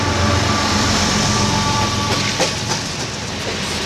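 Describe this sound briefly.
CSX freight train passing close: the diesel locomotives go by with a deep engine drone and steady whine.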